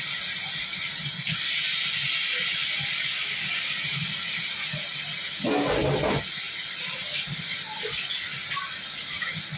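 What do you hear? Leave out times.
Liver pieces sizzling in hot oil and masala in a pan, the sizzle slowly easing off.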